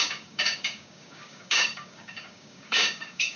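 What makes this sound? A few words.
weight machine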